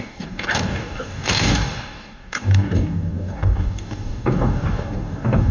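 Metal gate of a vintage elevator car being worked by hand: rattling, a loud clatter about one and a half seconds in and a clunk about a second later, followed by a low rumble.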